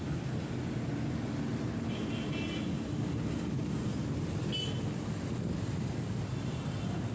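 Road traffic running steadily on the bridge roadway, a continuous low rumble of passing cars, buses and motorbikes. A vehicle horn honks briefly about two seconds in, and there is a short sharp high sound about five seconds in.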